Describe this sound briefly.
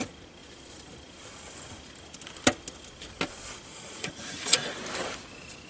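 Scattered small metallic clicks and clinks of hands and a wrench working at a truck's loosened transmission pan and its bolts.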